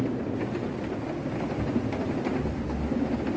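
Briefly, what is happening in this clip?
Skateboard wheels rolling over a wooden plank boardwalk: a steady rumble with a fast clatter from the plank joints.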